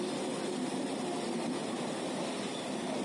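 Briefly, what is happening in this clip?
Bangladesh Railway intercity passenger coaches rolling slowly past the platform: a steady rumble of steel wheels on the rails.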